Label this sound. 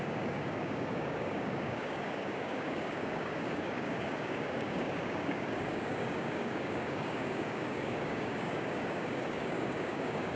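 rapids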